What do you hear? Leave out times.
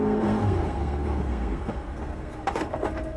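A 2005 Cadillac CTS-V's LS6 5.7-litre V8, heard from inside the car, pulls hard in third gear with its note rising.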